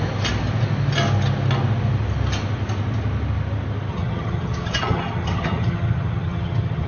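Refrigerator compressor running with a steady low hum, pumping against a condenser line held shut by hand to build pressure for a soap-bubble leak check of the welded joints. A few sharp light clicks from handling are heard now and then.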